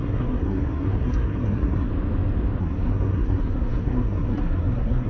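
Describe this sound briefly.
Car driving at a steady pace: a constant low rumble of engine and tyres on the road, with a faint steady hum and scattered light clicks.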